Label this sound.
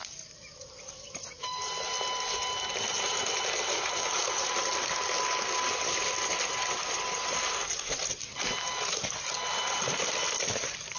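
RC car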